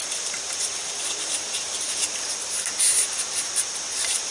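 A steady high-pitched insect chorus, with faint rustling and small clicks of bank line being handled and threaded through a cord loop on a river cane shaft. There is a louder rustle about two and a half seconds in.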